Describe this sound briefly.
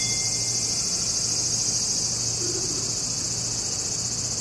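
A steady, high-pitched chorus of insects.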